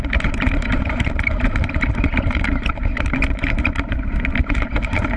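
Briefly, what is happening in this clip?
Small engine of a Redcat Racing RC stadium truck running, heard from on board.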